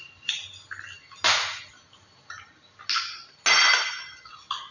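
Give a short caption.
Clinks and knocks of dishes on the table as food is handled on a ceramic plate: a handful of sharp separate hits.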